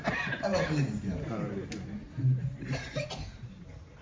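Speech: a voice talking in short phrases, fading quieter toward the end.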